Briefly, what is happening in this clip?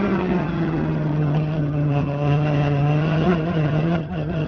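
100cc two-stroke kart engine at racing speed, heard from on board.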